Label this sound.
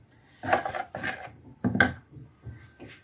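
spoon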